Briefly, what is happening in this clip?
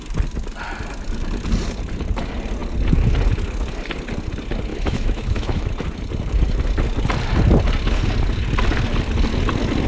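Mountain bike rolling over dirt singletrack: a low rumble of tyres and wind on the microphone, with frequent rattles and clicks from the bike over roots and bumps.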